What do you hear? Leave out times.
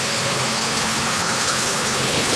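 Supercharged engine of a burnout panel van held at high revs, its pitch rising and falling again and again, over the continuous noise and squeal of the rear tyres spinning in place.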